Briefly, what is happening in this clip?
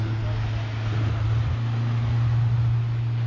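Boat engine running steadily at speed with wind and water rushing past.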